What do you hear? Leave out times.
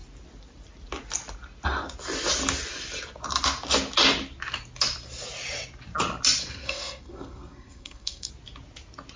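Braised crab shells cracking and snapping as they are pulled apart by hand, mixed with close-up chewing and crunching.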